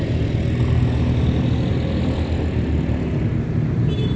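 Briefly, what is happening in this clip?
Street traffic made up mostly of small motorcycles and scooters, their engines running as they ride past in a steady stream.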